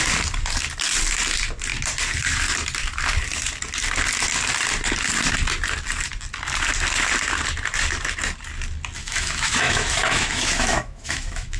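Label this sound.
plastic wrapper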